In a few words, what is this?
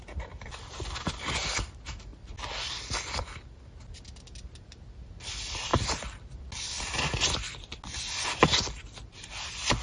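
paper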